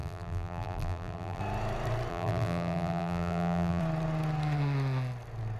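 Open-wheel formula race car's engine heard from onboard, revving up and then easing back off, over a steady hiss of water spray from the wet tyres; the engine drops away briefly near the end.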